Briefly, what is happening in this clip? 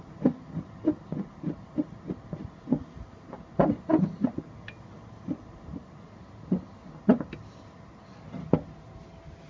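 Irregular light clicks and knocks of hands turning the leveling screws of a pyranometer and handling it on its metal mounting plate, a few of them louder.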